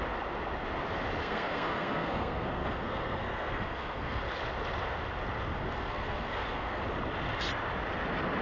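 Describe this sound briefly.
Whitewater rapids rushing steadily and loudly around an inflatable kayak, with wind buffeting the microphone.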